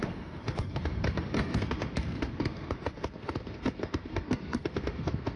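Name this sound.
fireworks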